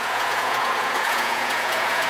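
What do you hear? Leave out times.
Modern Marx toy train running on three-rail tinplate track.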